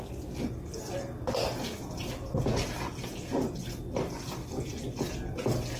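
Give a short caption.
Hands mixing a wet crab and shrimp stuffing in a plastic container: irregular soft squishes and taps against the plastic, with a steady low hum underneath.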